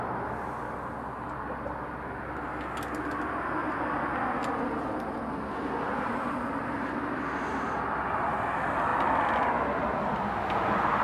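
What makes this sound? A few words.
road traffic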